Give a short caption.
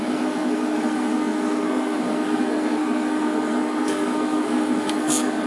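Steady hum and hiss of DC TIG welding on thin stainless steel: an Everlast inverter welder running while its arc burns at low current, around 30 amps.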